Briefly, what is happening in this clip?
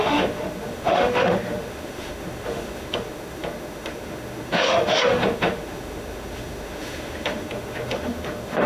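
Motorcycle upside-down fork leg being slid up into the triple clamps: metal rubbing and scraping against the clamps, in short bouts.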